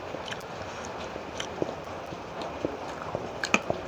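Close-up mouth sounds of chewing lato (sea grapes): scattered small wet clicks and pops, a pair of louder ones about two-thirds of the way through.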